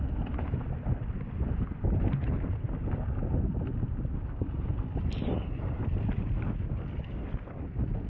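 Mountain bike riding down a rough, wet dirt-and-gravel trail: wind buffeting the microphone, tyres crunching and the bike rattling with frequent small knocks over bumps, and a brief high squeal about five and a half seconds in.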